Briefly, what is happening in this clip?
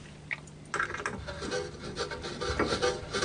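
Scattered clicks and rubbing as the pulleys and belt of a small bench pillar drill are handled and refitted.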